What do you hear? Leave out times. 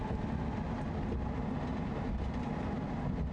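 Steady road and engine noise inside the cabin of a moving minivan.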